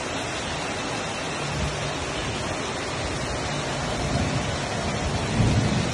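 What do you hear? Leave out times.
Heavy rain pouring steadily in a dense hiss.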